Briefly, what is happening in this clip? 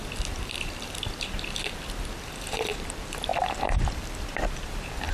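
Underwater sound in a koi pond: a low steady haze of water noise with scattered clicks, pops and dull knocks.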